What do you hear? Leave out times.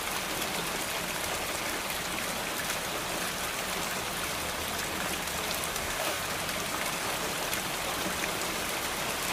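Steady sound of rain falling, an even hiss of drops with no change in level.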